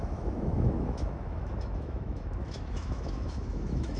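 Steady low outdoor rumble of street and yard noise, with a few short sharp clanks about a second apart.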